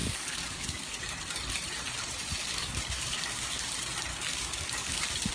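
Dry leaves rustling steadily in the wind, a continuous hiss with a few small ticks, over uneven low wind rumble on the microphone.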